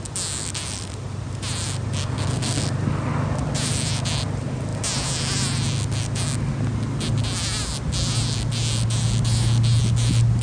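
A bee trapped in a black widow's web buzzing its wings as it struggles: a steady low buzz that grows louder toward the end.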